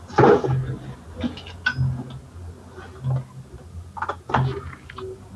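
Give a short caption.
Scattered, irregular clicks and knocks of handling as a cable is swapped to reconnect a key programmer, quiet.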